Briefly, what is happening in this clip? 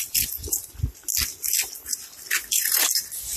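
Cats chewing crunchy puffed snack balls, making rapid, irregular crisp cracks.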